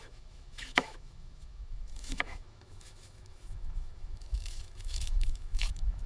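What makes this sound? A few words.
knife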